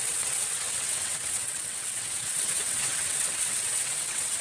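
Hail and rain pelting down on roofs: a steady, dense hiss with faint ticks of hailstones striking.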